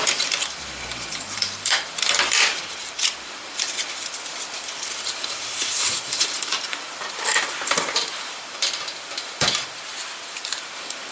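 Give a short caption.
Salal leaves rustling as hands push their stems into wet floral foam in a plastic tray: scattered light rustles and clicks.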